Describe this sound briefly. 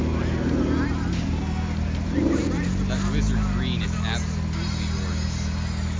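Sports car engines idling steadily as the cars creep past at walking pace.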